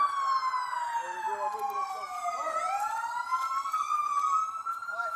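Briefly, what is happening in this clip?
Several emergency-vehicle sirens wailing together, each a slow rising and falling wail, overlapping and out of step with one another.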